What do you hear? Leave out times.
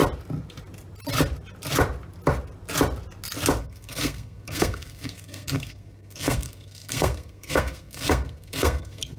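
Chef's knife chopping spring onions on a wooden cutting board.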